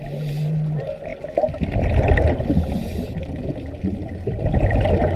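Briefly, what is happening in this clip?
Scuba divers' regulators heard underwater.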